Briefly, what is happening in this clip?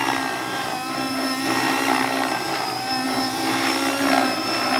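Align T-Rex 600 radio-controlled helicopter flying overhead, its motor and rotor whine rising and falling in pitch as it manoeuvres.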